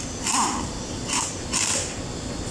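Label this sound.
impact wrench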